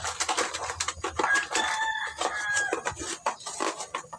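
A rooster crows once, a single call of about a second with a held note. Small clicks and scrapes from dishes being scrubbed with a sponge run under it.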